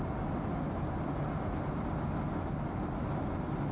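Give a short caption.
Airliner cabin noise in flight: a loud, steady low noise of the engines and the air rushing past the fuselage, unchanging throughout.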